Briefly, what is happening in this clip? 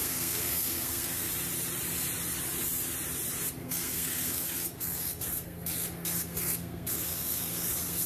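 Spray gun hissing steadily as it sprays gold paint. The hiss cuts out briefly many times as the trigger is let off.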